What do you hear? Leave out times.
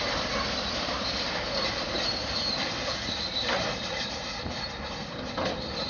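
Shantui crawler bulldozer at work pushing crushed rock: its diesel engine runs steadily under load while the steel tracks squeal and clank.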